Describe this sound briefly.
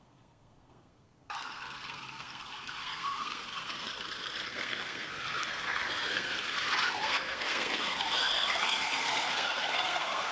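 Electric motors and geared drivetrains of 2.2-scale RC rock crawlers whining, the pitch rising and falling as the rigs climb dirt slopes.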